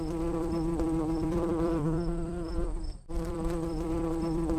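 Bee buzzing in a steady drone with a wavering pitch, broken by a brief drop-out a little past halfway before the same buzzing starts again.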